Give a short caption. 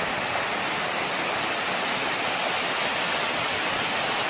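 Steady rush of a waterfall and of water pouring over the boulders of the stream below it, an even roar with no breaks.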